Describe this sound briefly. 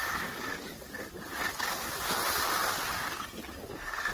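Skis scraping and carving over groomed snow through a run of turns.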